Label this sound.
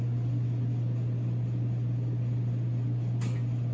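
spatula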